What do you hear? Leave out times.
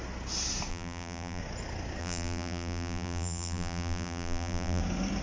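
City bus engine running at a stop.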